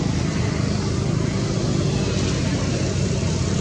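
Steady low hum under an even hiss, with no distinct calls or knocks.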